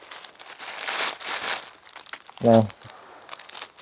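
Plastic shipping mailer crinkling and rustling as hands pull and tear it open, loudest in the first two seconds and fading to faint handling rustles after.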